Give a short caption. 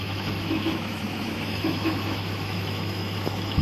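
Siemens WM14N2L3 front-loading washing machine running a wash, with a steady low hum and faint trickling of water in the drum.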